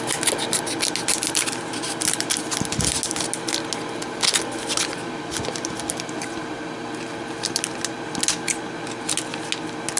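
Scissors snipping open a trading-card booster pack, with the wrapper crackling: a quick run of sharp clicks, a quieter spell a little past the middle, then more clicks near the end.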